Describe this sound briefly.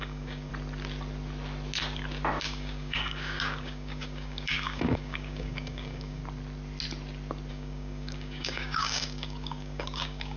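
Crispy, syrupy jalebi being bitten and chewed close to the microphone: irregular sharp crunches with softer chewing between them, over a faint steady hum.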